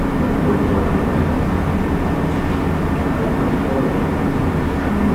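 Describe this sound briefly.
Steady room noise of a meeting room: a constant low hum under an even hiss.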